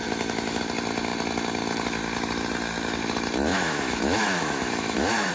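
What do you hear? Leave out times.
Gas chainsaw cutting into a tree trunk.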